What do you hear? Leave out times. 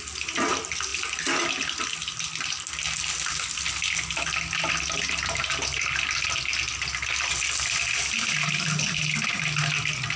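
Marinated chicken pieces frying in hot oil in a wok.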